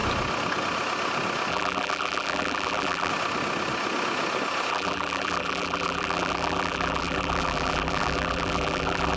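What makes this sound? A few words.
engine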